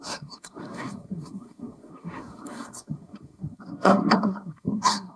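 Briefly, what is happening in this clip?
Stunt scooter parts being handled and fitted together by hand: scattered light clicks, scrapes and rustles.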